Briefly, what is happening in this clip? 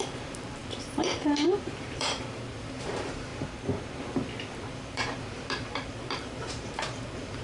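A knife spreading tomato paste over meatloaf in a glass loaf pan, its blade clicking and tapping against the glass now and then, with quiet scraping in between.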